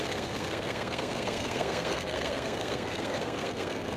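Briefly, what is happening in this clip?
Motorcycle engine running at a steady cruise with heavy wind rush on the microphone.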